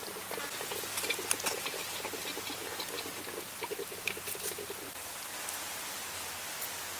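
Fast light crackling and pattering from a wok steaming fish over a fire, giving way about four and a half seconds in to a steady soft hiss.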